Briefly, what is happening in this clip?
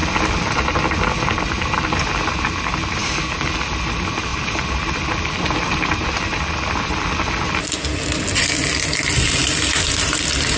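Pot of kimchi udon broth boiling, bubbling steadily.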